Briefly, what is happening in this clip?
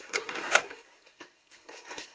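Hard plastic RC truck body being pressed down onto a Traxxas X-Maxx chassis to latch it shut: several clusters of plastic knocks, clicks and scrapes with short pauses between.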